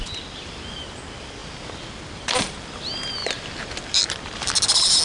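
A slingshot fishing shot: one sharp snap about two and a half seconds in, and near the end a quick, rapid ticking rush as braided line pays out from a Runcl SC330 spincast reel behind the arrow.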